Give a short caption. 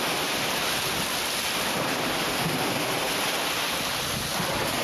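Small waves breaking and washing up a stony shore in repeated swells, with wind buffeting the microphone.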